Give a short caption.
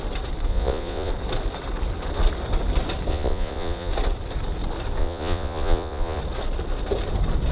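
Motorcycle coasting down a dirt track with its engine off: tyres crunching over gravel and the bike rattling and knocking irregularly over bumps, with wind rumbling on the microphone.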